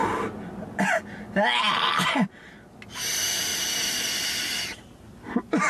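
A man takes a long drag on a box-mod vape: a steady hiss of air drawn through the device for about a second and a half near the middle. Before it and again as he blows out the vapour there are wheezing, coughing throat noises.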